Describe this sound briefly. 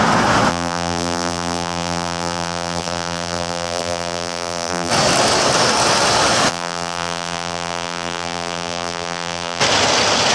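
G-scale model freight train running on an outdoor garden railway.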